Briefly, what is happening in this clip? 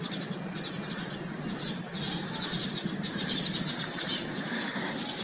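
Bird chirping.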